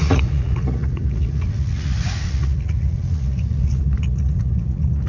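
Low, steady rumble of a car heard from inside its cabin, cutting off suddenly near the end.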